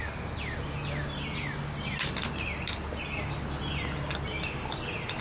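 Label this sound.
birds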